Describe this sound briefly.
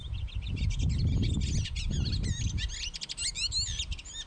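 A songbird singing fast, warbling phrases of quick up-and-down whistles.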